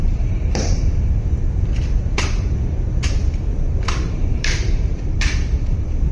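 About seven sharp metallic clicks at irregular intervals, the ceremonial guard's heel taps and rifle being handled as he turns and shifts arms, over a steady low outdoor rumble.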